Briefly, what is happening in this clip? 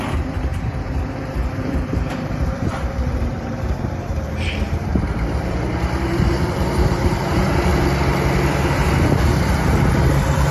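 1945 Hough front-end loader's engine running at low speed.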